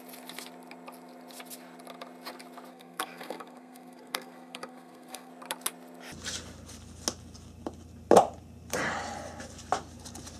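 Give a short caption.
Irregular small clicks, scrapes and knocks of metal being worked as the staked tabs on a radiator cooling fan motor's rear end cap are bent outward and the cap is pried off.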